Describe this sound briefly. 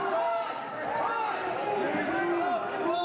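Coaches and spectators shouting over a wrestling bout, overlapping yells in a gym.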